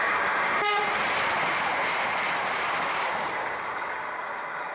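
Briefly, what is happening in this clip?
Siemens Desiro Classic electric multiple unit (OSE class 460) sounding its horn as it approaches.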